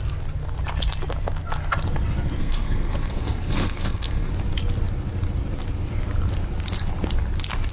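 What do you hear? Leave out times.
Close-miked eating.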